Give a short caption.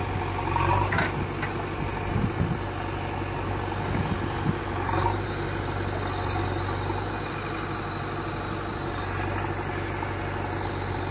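A diesel engine running steadily at a low, even pitch, with several brief knocks and clanks through it.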